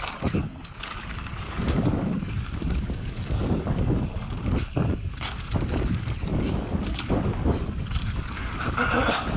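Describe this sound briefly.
Mountain bike ridden fast down a dry dirt track, heard from a helmet-mounted action camera: wind rushing over the microphone and tyres rumbling on loose dirt, with frequent irregular knocks and rattles of the bike over bumps.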